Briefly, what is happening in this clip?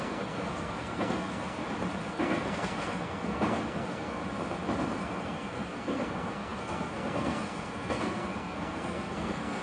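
Running noise of an electric train heard from inside the passenger car: a steady rumble of wheels on rails.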